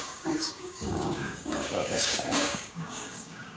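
A dog whimpering in several short sounds.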